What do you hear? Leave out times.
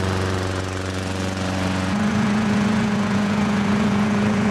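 Petrol-engine inflator fans running steadily while cold-inflating hot air balloon envelopes.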